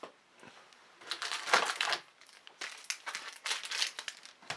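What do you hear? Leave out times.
Foil trading card packs crinkling and rustling in sharp, irregular bursts as they are handled and pulled from a cardboard hobby box.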